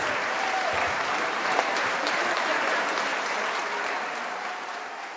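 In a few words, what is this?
applause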